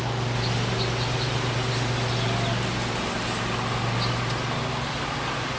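A steady low hum runs throughout, with a few faint, short, high bird chirps over it.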